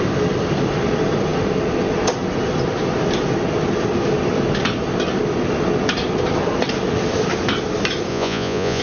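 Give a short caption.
Metal ladle scraping and clanking against a steel wok, with many quick knocks, as noodles are stir-fried, over a steady rushing noise from the wok's gas burner.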